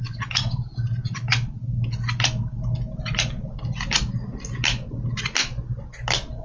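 A stack of glossy trading cards being flipped through one at a time, each card giving a crisp snap or click against the stack about once a second, over a low steady hum.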